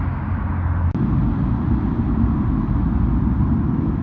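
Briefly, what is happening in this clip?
Steady rumble of road traffic on a busy main road.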